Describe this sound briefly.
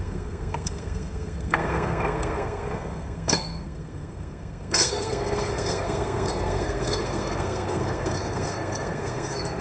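Metal lathe with a long steel shaft in its four-jaw chuck: a few metal clicks from the chuck key.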